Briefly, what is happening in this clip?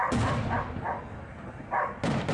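Aerial fireworks shells bursting overhead. There are several loud bangs, each trailing off in an echo.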